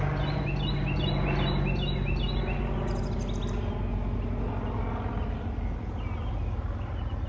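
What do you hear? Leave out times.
Single-engine propeller plane's piston engine droning steadily overhead as it flies past.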